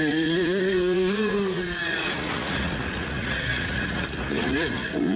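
KTM 150 SX two-stroke dirt bike engine under riding throttle: held high for about a second and a half, then pitch falling away as the throttle is shut off, a quick rev blip near five seconds, and back on the throttle with the revs climbing sharply just before the end.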